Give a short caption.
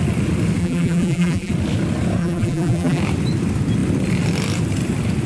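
A convoy of many motorcycles riding slowly past, their engines running together in a low, steady drone.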